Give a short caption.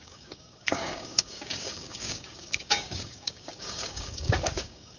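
Close-up eating sounds of a person picking at a chicken drumstick with the fingers: wet lip smacks, sucking on fingers and bone, and short clicks.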